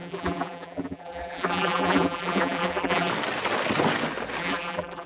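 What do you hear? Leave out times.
Plastic bags and bubble wrap crinkling and crackling right at the microphone as hands rummage through packaged goods in a dumpster.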